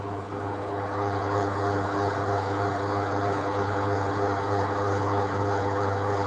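Steady mechanical drone of an indoor ski hall's machinery: a constant low hum with several steady tones above it, getting a little louder about half a second in.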